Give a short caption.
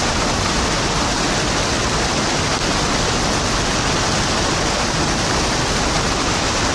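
Turbulent water spilling into a narrow channel and churning, a steady rushing with no change in level.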